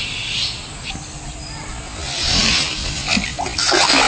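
A cast net splashing down onto pond water about four seconds in, a dense burst of splashing that lasts over a second.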